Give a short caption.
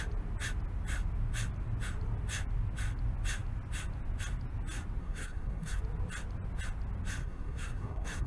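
A man breathing in kapalabhati style.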